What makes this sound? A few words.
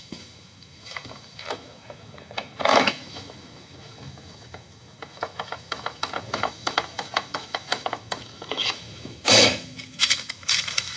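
hand tool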